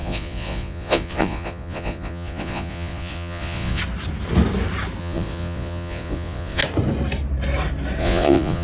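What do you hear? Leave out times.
Wooden parts of a hand-cranked organ being handled: wood rubbing and sliding in a slot.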